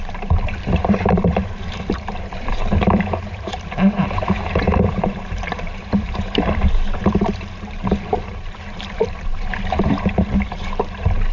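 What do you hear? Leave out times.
Kayak paddling: the paddle dipping and splashing in the water, with water sloshing against the folding kayak's hull in an uneven run of splashes and knocks.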